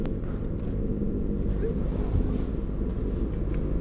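Steady low rumbling drone, an engine-like spaceship hum that runs on evenly without rising or falling.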